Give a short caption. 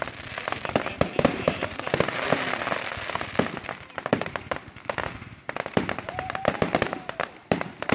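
Aerial fireworks barrage: many shells bursting at once in a rapid, near-continuous run of bangs and pops.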